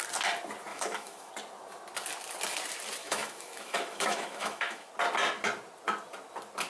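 Hands handling a plastic-wrapped headlight housing and small parts, giving irregular clicks, taps and crinkling of the plastic.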